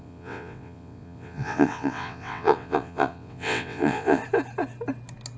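A man laughing: breathy snorts, then a run of short, falling-pitched 'ha' bursts about four a second, with gasping in-breaths between, starting about a second in. A steady low electrical hum sits underneath.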